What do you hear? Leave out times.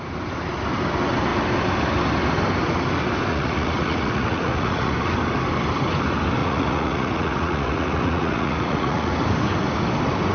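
2017 Volkswagen Passat B8's 1.4-litre turbocharged inline-four idling steadily, heard close to the front grille.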